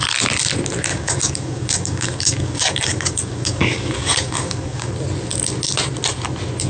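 Foil Pokémon booster pack crinkling and tearing as it is opened by hand, an irregular scatter of small crackles and rustles.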